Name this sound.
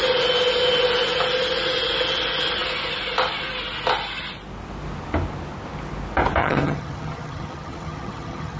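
drill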